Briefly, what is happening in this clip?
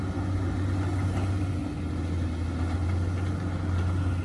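Diesel engines of Caterpillar 320C excavators and a crawler bulldozer running under work as they dig and push mud.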